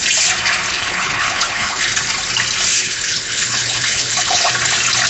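Kitchen tap running while hands are washed under it, a steady hiss of water that stops near the end.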